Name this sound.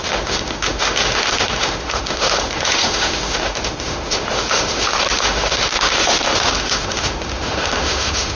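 wrapping paper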